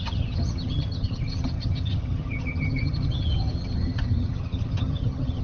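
Songbirds singing, a mix of quick trills and short chirping calls, over a steady low rumble.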